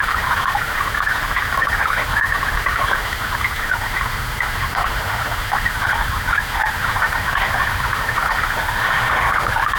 Klondike Park, Augusta, Missouri, USA - Klondike Park Lake
Hydrophone recording of Klondike Park Lake
Missouri, United States, 6 September 2021, 14:24